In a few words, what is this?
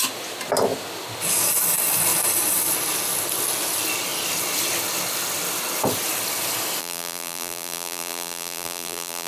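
water tap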